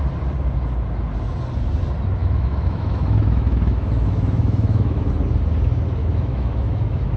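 Low rumble of street traffic, swelling in the middle and easing off toward the end.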